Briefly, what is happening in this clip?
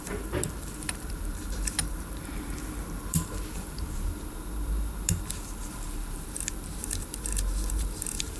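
Scattered small metallic clicks and ticks of a watchmaker's screwdriver and tiny case screws against a steel watch case and movement, with a few sharper clicks among them.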